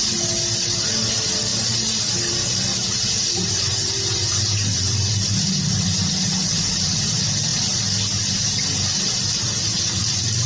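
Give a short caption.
Rain falling steadily, an even hiss without pause.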